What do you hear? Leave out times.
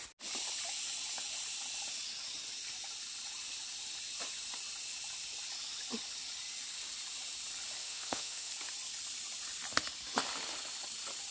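Plant stalks snapping and rustling as clumps are pulled and broken from the soil by hand, a scatter of sharp snaps and crackles over a steady high hiss.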